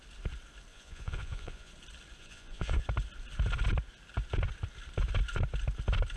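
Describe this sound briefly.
Mountain bike rolling over a dry, leaf-covered dirt trail: tyres crunching through leaves, with many irregular knocks and rattles as the bike goes over bumps and roots.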